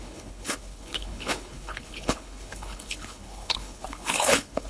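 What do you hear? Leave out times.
A person biting and chewing cucumber.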